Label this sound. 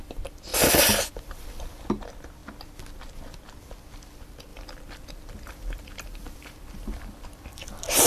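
noodle slurping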